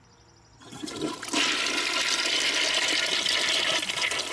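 1920s Kohler Selkirk toilet flushing: a rush of water into the bowl starts about a second in, holds loud and steady for a few seconds, then eases off near the end.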